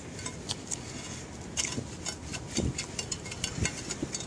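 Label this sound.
ice chipping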